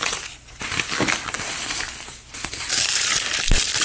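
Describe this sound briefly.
Hands crushing and crumbling paste-coated floral foam.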